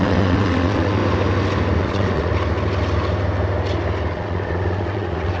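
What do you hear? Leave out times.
Freight train of covered hopper cars rolling past, steel wheels clicking and clacking over the rail joints.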